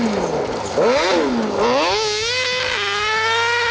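Kart-cross buggy's motorcycle-derived engine revving hard on a gravel stage. The revs fall for about a second, jump up sharply, dip, then climb again and hold high, with a short step down near the end as it shifts gear.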